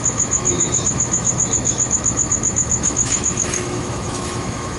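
A cricket chirping in an even, rapid run of high pulses, about seven a second, which turns much fainter near the end. A brief light rustle comes just before the drop.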